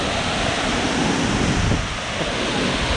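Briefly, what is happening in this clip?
Salto del Laja waterfall rushing steadily, heard close to the falls.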